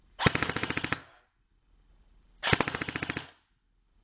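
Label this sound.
airsoft gun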